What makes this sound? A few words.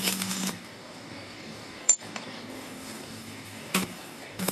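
arc welder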